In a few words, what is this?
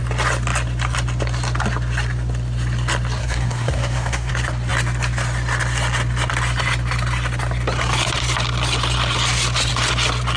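paper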